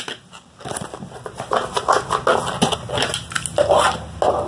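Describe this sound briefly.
Plastic shrink-wrap overwrap being torn and crinkled off a cardboard trading-card blaster box, in irregular crackles and short tears; the wrap is hard to get off.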